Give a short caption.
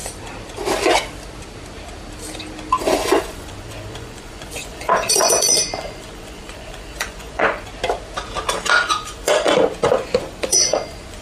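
Metal teaspoon clinking and knocking against a porcelain teapot and its lid as loose tea is spooned in: scattered single clinks.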